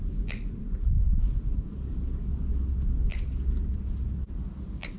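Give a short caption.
Scissors snipping rosemary sprigs.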